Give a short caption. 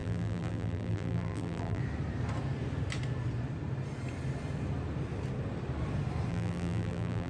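Steady street traffic noise with a low engine rumble, and a few light clinks.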